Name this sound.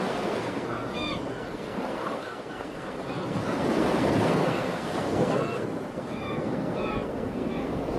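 ocean waves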